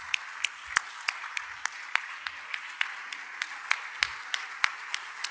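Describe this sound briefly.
Audience applauding.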